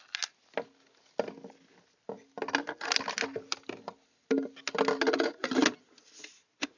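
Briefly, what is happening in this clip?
Plastic e-bike battery pack being fitted back into its mount along the frame's down tube.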